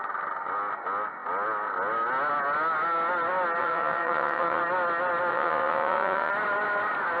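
Grass kart engine heard from on board under racing throttle: the revs drop briefly about a second in, climb back up, then hold high with a quick wobbling rise and fall in pitch.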